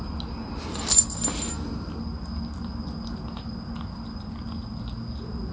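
Siamese kitten licking and chewing canned wet cat food from a ceramic dish, a run of small faint wet clicks. About half a second in there is one brief, louder sharp noise with a short ringing note.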